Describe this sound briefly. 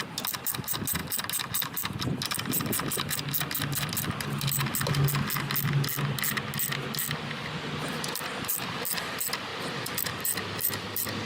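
A socket ratchet clicking rapidly as the thermostat housing bolts are tightened down. It goes in several runs with short pauses between them.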